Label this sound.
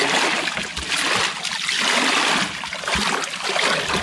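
water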